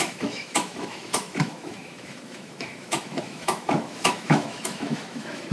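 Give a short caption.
Baby doorway jumper bouncing.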